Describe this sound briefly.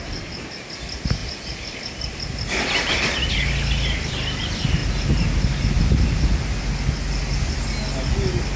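A cricket chirping in a steady, high, evenly pulsed rhythm.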